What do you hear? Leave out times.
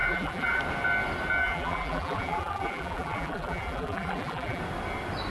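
Shinano Railway 115-series electric train pulling away over the station pointwork.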